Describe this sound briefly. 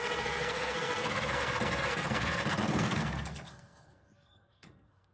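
Cold start of an Oliver 2255's Caterpillar V8 diesel with a straight exhaust stack.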